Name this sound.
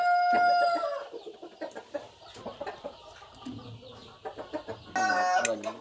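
rooster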